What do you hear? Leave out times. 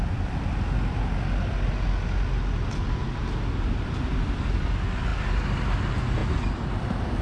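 Street traffic noise.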